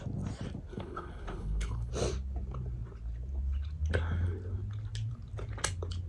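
Close-miked chewing and biting into fried fish, with scattered sharp mouth clicks.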